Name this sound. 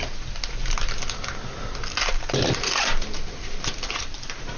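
card pack wrapper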